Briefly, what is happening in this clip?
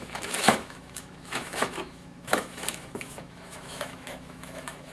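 Clear plastic bags holding plastic model-kit parts trees crinkling and rustling as they are handled and packed back into a cardboard box.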